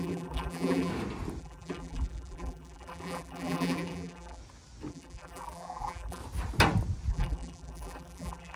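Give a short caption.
Footsteps crunching on gravel as several people carry a pickup truck bed.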